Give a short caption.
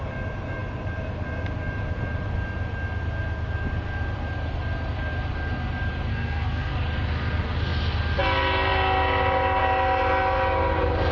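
Air horn of an approaching CN freight train's lead diesel locomotive sounding for a grade crossing.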